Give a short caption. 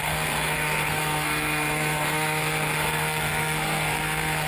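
Propeller-driven model airplane in steady flight: its motor and propeller drone at one held pitch, with wind rushing over the onboard camera.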